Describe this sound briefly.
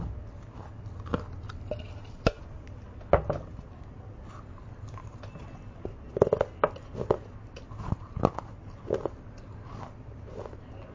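Close-miked biting and chewing of pieces of a baked clay pot (matka): irregular sharp crunches between stretches of chewing.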